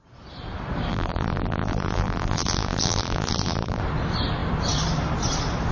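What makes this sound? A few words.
bird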